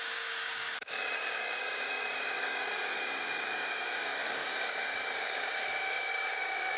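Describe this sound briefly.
Electric hand drill running, boring a hole through a car's rear bumper.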